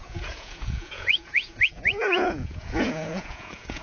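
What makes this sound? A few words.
sheep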